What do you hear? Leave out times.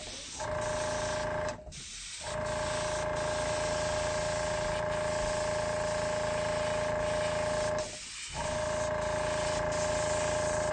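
Airbrush hissing as it sprays paint onto a T-shirt, over the steady hum of a small air compressor. The sound drops out briefly several times.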